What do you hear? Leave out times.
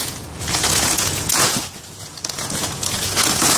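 Plastic shipping mailer and bubble wrap crinkling and rustling as hands tear the bag open and pull at the packing, in irregular bursts with a couple of short pauses.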